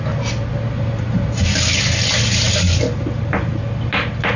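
Kitchen sink tap runs for about a second and a half, then shuts off. A few seconds in, a knife starts chopping garlic on a plastic cutting board in several short, sharp knocks.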